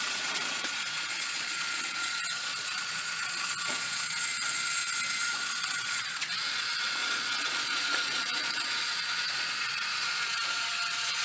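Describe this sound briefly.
Wooden gears of a kinetic model steam locomotive turning, a steady clicking, ratchet-like clatter of wooden teeth.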